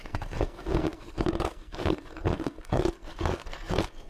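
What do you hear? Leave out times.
Crushed ice being bitten and chewed right at a lapel microphone: dense, continuous crunching with no pause.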